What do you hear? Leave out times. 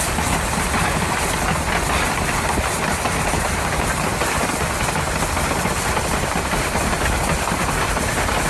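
Durango & Silverton No. 493, a K-37 class 2-8-2 narrow-gauge steam locomotive, running under steam with a fast rhythmic beat from its exhaust and running gear.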